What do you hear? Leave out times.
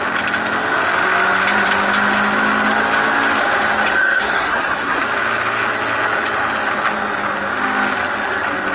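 Race car engine heard from inside the cockpit at racing speed. Its pitch climbs in repeated runs and drops back as it accelerates through the gears, over road and wind noise.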